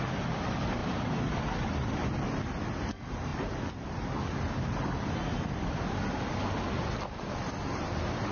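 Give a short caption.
Loud, steady rushing street noise around vehicles, with wind on the microphone.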